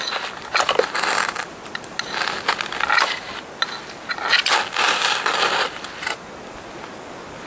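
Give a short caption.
Ferro rod struck again and again with the spine of a knife to throw sparks into a pile of wood shavings.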